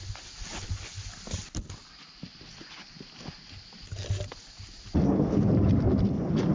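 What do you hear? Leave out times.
Steps and rustling along a wet jungle trail.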